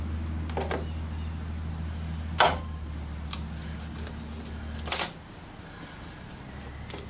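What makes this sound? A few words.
hand tools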